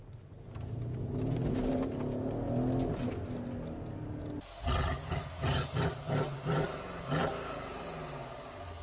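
Mercedes ML63 AMG's 5.5-litre twin-turbo V8 accelerating hard, heard from inside the cabin with its pitch rising. About halfway through it switches to the sound at the quad tailpipes: a quick series of about six sharp throttle blips, then the engine settles back towards idle.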